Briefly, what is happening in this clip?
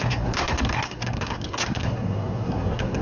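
Plastic housing and scanner lid of an HP inkjet printer clicking, snapping and rattling as they are pried apart by hand, a rapid scatter of sharp clicks and knocks.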